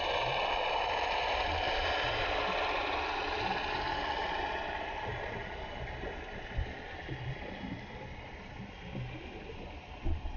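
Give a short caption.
Underwater noise heard through a submerged camera housing.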